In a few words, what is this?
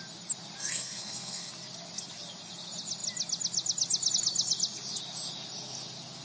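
insects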